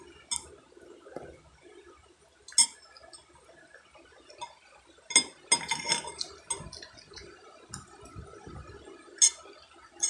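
Scattered sharp clinks of cutlery and dishes while eating: single clicks about a half, two and a half and nine and a half seconds in, and a busier clatter about five and a half to six and a half seconds in.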